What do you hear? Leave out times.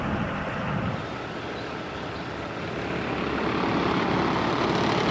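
Gusty low rumble of wind on the microphone over a fast-flowing river.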